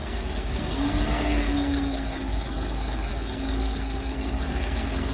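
Recovery truck's diesel engine running at low revs as it tows a box van slowly up a lane. The revs rise briefly about a second in, then settle.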